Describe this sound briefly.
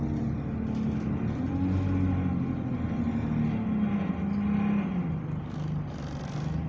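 Single-deck bus's diesel engine heard from inside the saloon.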